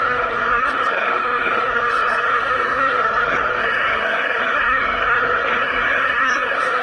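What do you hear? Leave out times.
Hydraulic pump of a 1:15-scale RC Hitachi ZX135US hydraulic excavator running with a steady whine while the boom and bucket dig.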